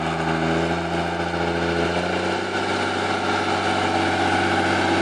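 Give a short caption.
Diesel engine of a G240 tractor working with a silage push blade, running loud and steady with its pitch dropping and rising as the load changes.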